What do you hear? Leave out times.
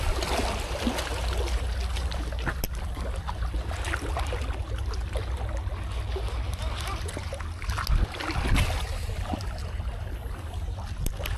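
Small sea waves washing against shoreline rocks, with wind rumbling on the microphone.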